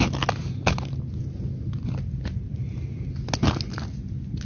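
Footsteps crunching on snow-crusted lake ice, a few irregular crunches that thin out through the middle and pick up again near the end, over a low steady rumble.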